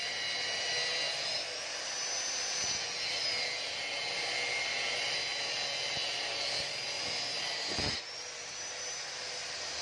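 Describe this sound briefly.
Angle grinder with a cut-off disc cutting into the metal canister of a stock Yamaha NMAX muffler: a continuous high whine with a grinding rasp. Its pitch rises and falls as the disc bites into the metal and eases off.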